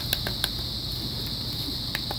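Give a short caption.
Buttons on an Eton Zoneguard Plus weather radio being pressed one after another: soft, irregular clicks over a faint steady high hiss.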